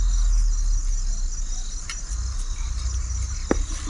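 Crickets trilling steadily, a continuous high shrill over a low rumble. Near the end come a few light clicks of a spoon against a steel bowl as the batter is stirred.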